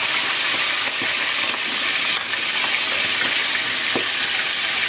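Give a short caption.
Sun-dried split fish (daing) sizzling steadily in hot oil in a steel wok, with scattered sharp pops, while a spatula stirs and turns the fish in the pan.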